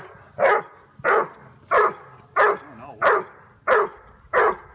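Doberman barking in a steady, even rhythm, about three barks every two seconds, each bark short and loud.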